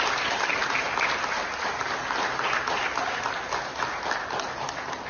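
Audience applauding: a steady round of clapping from many hands that tapers off near the end.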